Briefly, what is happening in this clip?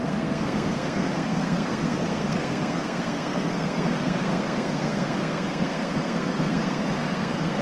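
Steady rushing of flowing river water and cascades.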